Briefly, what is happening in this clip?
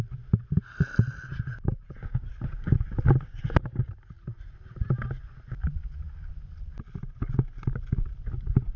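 Wind buffeting and rough handling noise on a body-worn action camera as its wearer runs, with a quick run of footfalls and jolts.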